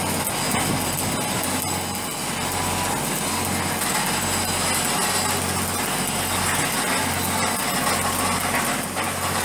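Stick (shielded metal arc) welding on a steel pipe flange: the arc's steady crackling hiss, with a low hum underneath that swells and dips about once a second.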